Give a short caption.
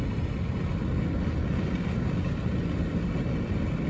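Car driving at highway speed, heard from inside the cabin as a steady low rumble of tyre and road noise.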